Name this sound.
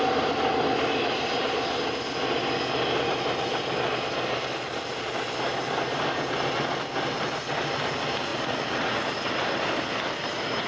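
freight train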